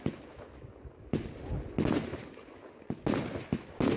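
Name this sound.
fireworks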